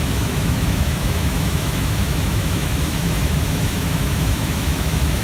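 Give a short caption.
A large waterfall pouring heavily over a rock ledge into a pool: a loud, steady, deep rush of falling water.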